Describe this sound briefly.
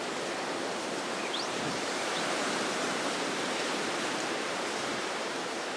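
Steady wash of choppy sea and surf with wind noise, swelling and easing slightly. A few faint, short, high chirps sound over it.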